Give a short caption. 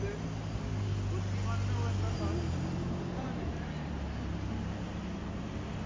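City road traffic with buses and vans driving past close by.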